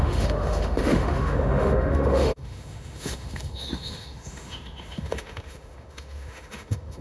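Low wind rumble on the microphone, cut off suddenly after about two and a half seconds. Then a quieter stretch of footsteps on dry leaf litter and camping gear being handled: scattered light knocks and rustles, with a faint bird chirp.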